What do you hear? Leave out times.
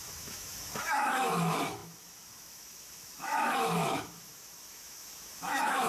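Male African lion roaring a full bout.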